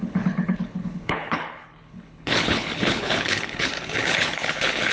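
A ceramic bowl knocks twice on a stone countertop just over a second in. Then, from about halfway, crisps pour from a crisp packet into the bowl with a dense, crackling rustle that is the loudest sound here.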